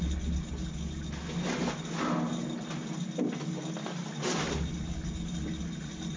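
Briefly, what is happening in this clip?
Air being purged from a hot-water (hydronic) heating zone: water and trapped air rushing through the copper piping and out the purge hose, with irregular crackles and pops from the air. The crackling is the sign of a lot of air still in the system.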